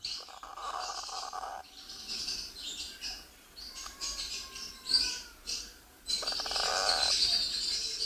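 Young lacewing Indian ringneck parakeet chick calling while being handled: a run of short high chirps, broken twice by longer raspy, buzzing calls, one near the start and one about six and a half seconds in.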